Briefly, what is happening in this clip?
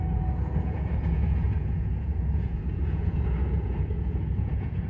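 Freight train of TTX boxcars rolling past, a steady low rumble of car wheels on the rails.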